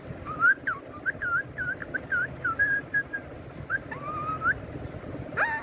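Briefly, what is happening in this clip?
Indian ringneck parakeet making soft whistles and chirps: short warbling notes that rise and fall, in runs.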